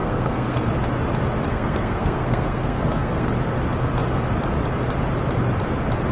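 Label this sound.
ticking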